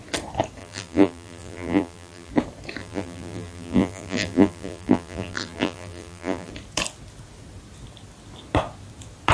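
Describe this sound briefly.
Close-up crunching and chewing of hard white chalk dipped in thin red clay slurry.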